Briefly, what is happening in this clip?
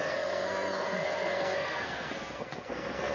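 John Deere tractor's diesel engine working hard as it pulls a dump trailer through deep mud.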